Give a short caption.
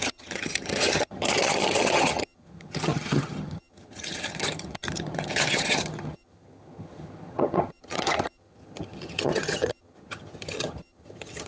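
Plastic snack bags and wrappers crinkling and rustling as they are handled and packed into a plastic bin and glass jars. The rustling comes in short bursts with brief pauses, with a few sharp knocks.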